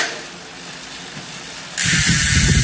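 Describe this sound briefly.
Mountain bike drivetrain turned by hand, the chain running quietly over the Shimano derailleur with a few sharp clicks.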